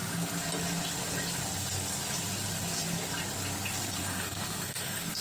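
Cornflour-coated poha-and-potato cutlets shallow-frying in hot oil: a steady sizzle. A few light clicks come over it, with one sharp click about four and a half seconds in, as a fork lifts the cutlets out.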